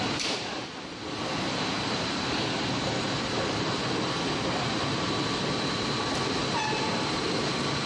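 PP/PE film pelletizing line running: a loud, steady machinery din from the film compactor and extruder, with a faint high whine over it. The noise dips briefly about a second in.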